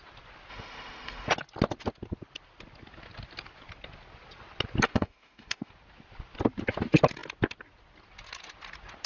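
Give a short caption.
Irregular metallic clinks and knocks of hand tools and shifter parts being handled and set down on a workbench while a Subaru STI shifter is assembled.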